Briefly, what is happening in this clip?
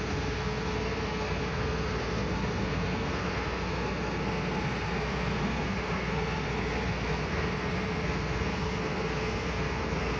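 Fire truck's engine running steadily at a constant speed, a continuous loud drone with a steady hum.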